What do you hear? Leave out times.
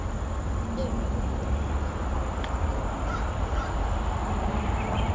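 Outdoor ambience: a steady low rumble under a constant high-pitched insect drone.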